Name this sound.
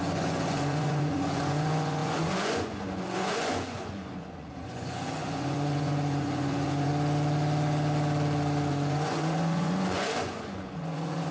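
drag car engine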